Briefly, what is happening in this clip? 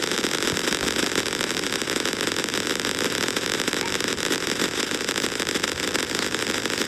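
Steady static-like hiss and noise with no clear tones: the soundtrack of a clip worn down into noise by hundreds of repeated video re-exports.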